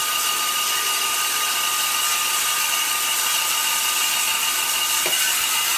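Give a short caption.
Horizontal band sawmill cutting through a large wooden block: a steady high whine from the running band blade over the hiss of the cut.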